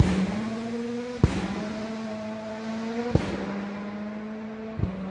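Rally car engine held at a high, steady note. It breaks four times with a sharp crack and a brief dip in pitch, and fades steadily as it draws away.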